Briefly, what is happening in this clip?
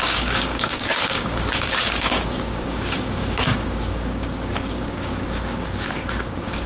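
Foil wrapper of a Pokémon trading-card booster pack crinkling in a quick run of sharp rustles as it is handled and opened.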